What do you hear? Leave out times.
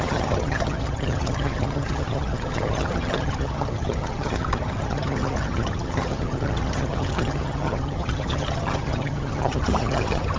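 Steady low rush of moving water, with faint scattered clicks and ticks.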